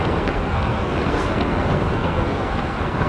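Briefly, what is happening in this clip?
Wind rushing over a helmet-mounted action camera's microphone, over the steady drone of a Honda Vario 125 scooter's single-cylinder engine and tyres while riding.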